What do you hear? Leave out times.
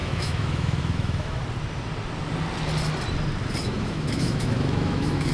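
Road traffic: a steady low rumble of passing vehicles, with a few light clinks and taps over it.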